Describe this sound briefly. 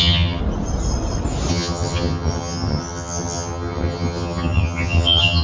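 Songbird singing outdoors.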